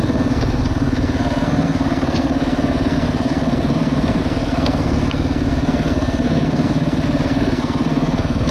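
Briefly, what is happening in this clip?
A 350 dirt bike's engine running under the rider on rough single track.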